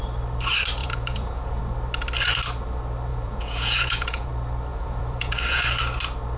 Sound effects > Objects / House appliances
FOLYProp-Blue Snowball Microphone PEZ Candy Dispenser Nicholas Judy TDC
A PEZ candy dispenser.
Blue-brand, dispenser, candy, Blue-Snowball, foley, pez